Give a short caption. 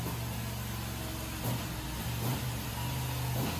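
Moto Guzzi V7 850's air-cooled transverse V-twin running on a dynamometer during fuel-map tuning.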